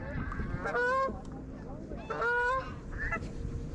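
Geese honking in a series of short calls, the loudest about a second and two and a half seconds in, over steady wind noise on the microphone.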